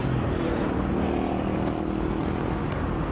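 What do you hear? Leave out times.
Road traffic of motorcycles, cars and buses driving over a railway level crossing, engines running steadily.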